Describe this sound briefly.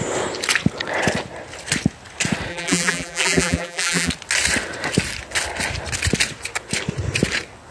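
Footsteps walking steadily on a wet, leaf-covered mud track, each step a soft crunch and squelch through the leaves and mud.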